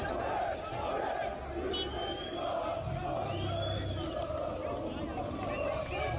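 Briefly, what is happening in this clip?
Large crowd of football supporters chanting and shouting together, a dense wall of many voices. Short shrill sliding tones cut in over the crowd now and then.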